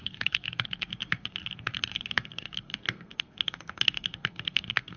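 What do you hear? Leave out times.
Fast, continuous typing on a custom mechanical keyboard with lubed, spring-swapped Black Cherry Pie switches in an FR4 half plate and GMK keycaps, a dense stream of keystroke clacks with a brief pause now and then.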